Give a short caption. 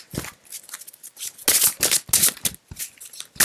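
Tarot cards being shuffled and handled: an uneven run of sharp card slaps and snaps.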